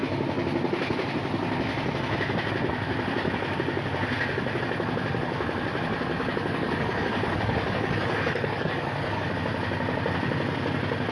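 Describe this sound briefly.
A passenger train coach running at high speed, heard from its open doorway: a loud, steady rush and rumble of wheels on rail.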